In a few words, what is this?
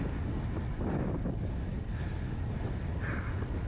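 wind noise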